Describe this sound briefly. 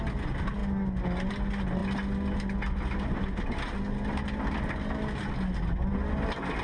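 Honda Civic's B16B VTEC four-cylinder engine heard from inside the caged cabin, revving up and falling back again and again as it is driven hard through the gears. Under it runs a constant loud crunching rush of gravel from the tyres.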